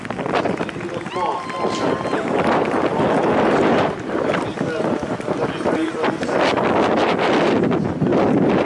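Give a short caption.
Wind buffeting the camera microphone in uneven gusts, with indistinct voices in the background.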